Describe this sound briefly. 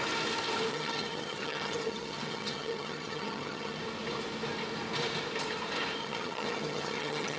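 JCB backhoe loaders' diesel engines running steadily under load while their buckets break up a concrete and glass wall, with irregular crashes and clatter of falling masonry.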